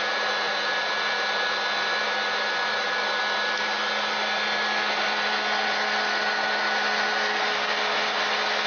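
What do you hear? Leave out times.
West Bend Poppery hot-air popcorn popper, modified as a coffee roaster, running steadily.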